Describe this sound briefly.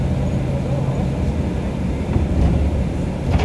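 Iveco Crossway POP bus heard from inside the passenger cabin while cruising: a steady engine drone and road noise.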